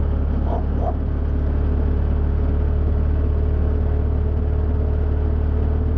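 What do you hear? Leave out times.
Bobcat skid steer engine running steadily under load, a deep drone throughout.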